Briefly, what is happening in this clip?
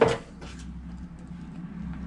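Irregular metallic clinks and clatters of pliers and other hand tools gripping the metal antenna base and being set down on a wooden tabletop.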